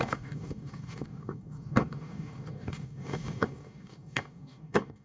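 Scattered plastic clicks and knocks as the brush roll is worked into the base of a Bissell PowerForce Compact vacuum. It is being refitted after going in the wrong way, and a low steady hum runs underneath.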